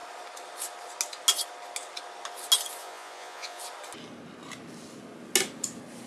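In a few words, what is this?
kitchen utensils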